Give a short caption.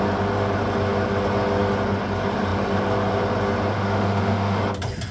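Asko 12605 front-loading washing machine running in its rinse cycle.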